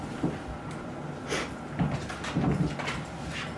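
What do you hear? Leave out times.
Bengal cats playing rough on a wooden floor around a cylindrical cat tunnel.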